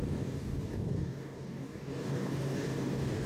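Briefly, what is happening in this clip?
Emerson Quiet Kool 19,000 BTU window air conditioner running, heard from its outdoor side: a rotary compressor's steady low hum under the even rush of the condenser fan, a mean-sounding compressor for a rotary.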